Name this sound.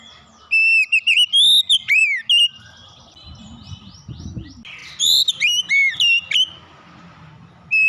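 magpie-robin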